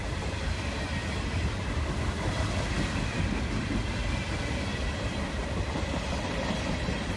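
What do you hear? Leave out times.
Freight cars rolling past at speed: a steady rumble of steel wheels on rail with clickety-clack over the rail joints, and a thin high wheel squeal running under it.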